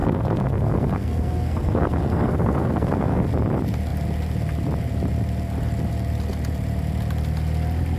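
Motorboat outboard engine running at a steady speed, with wind rushing over the microphone. A thin steady whine comes in about three and a half seconds in, as the wind noise eases.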